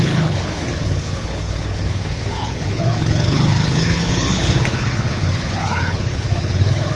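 Background street noise: a motor vehicle engine running with a low rumble, and faint indistinct voices.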